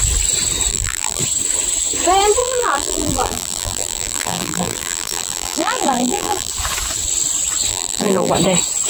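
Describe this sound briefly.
A steady, high-pitched insect drone, with people's voices talking briefly now and then.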